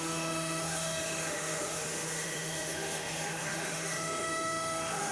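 High-speed spindle of a CNC point-to-point drilling and milling machine cutting a wood furniture panel. It is a steady machine hum with several whining tones over a continuous hiss of cutting.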